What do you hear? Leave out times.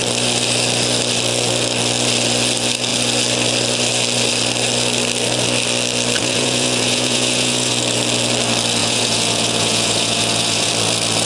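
Craftsman snowblower's engine running steadily under load while it clears snow and throws it out of the chute, with a strong hiss over the engine note, heard through a handlebar-mounted camera's mic.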